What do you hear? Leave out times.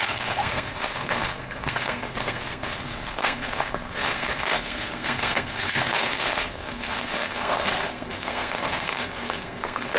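Black plastic bubble-wrap packaging crinkling and rustling as it is handled and pulled open, in uneven crackles.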